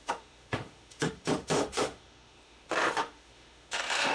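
Brass hammer tapping a punch to drive the mainspring housing pin out of a 1911 pistol frame: about six sharp taps in quick succession within the first two seconds. Two longer scraping clatters follow about three and four seconds in.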